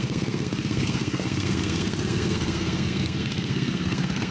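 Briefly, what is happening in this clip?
Several modified-flathead dirt-track karts running on the track, their small engines droning continuously. The pitch shifts as the karts lap.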